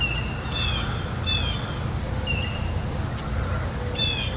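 Birds calling: a handful of short, harsh, chirping calls, several of them in quick falling pairs, over a steady low rumble.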